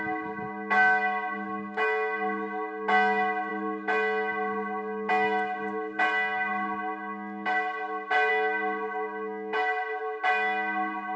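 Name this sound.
church bell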